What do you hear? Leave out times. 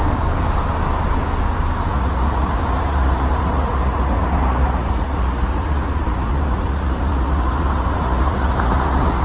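A car being driven along a road: steady tyre and road noise with a deep, constant low rumble underneath.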